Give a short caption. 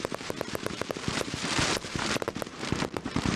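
Fireworks going off in quick succession: a near-continuous stream of bangs and pops, with stretches of dense crackling.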